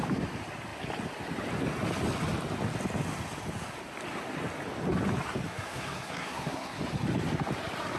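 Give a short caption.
Wind buffeting the microphone over water sloshing and paddle splashes from a sit-on-top kayak being paddled close to a rock face, with small waves washing against the rock. The noise comes and goes irregularly, with no steady tone.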